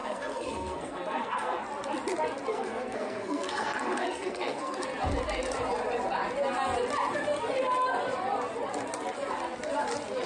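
Indistinct chatter of several voices in a room, with the crinkle of wrapping paper being handled.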